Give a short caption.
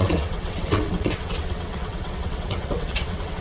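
Bulldozer's diesel engine running with a steady low rumble.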